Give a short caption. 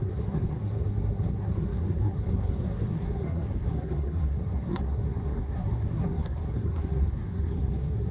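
Cabin noise of an Airbus A320neo taxiing after landing: a steady low rumble from its Pratt & Whitney PW1100G geared turbofans and the rolling airframe.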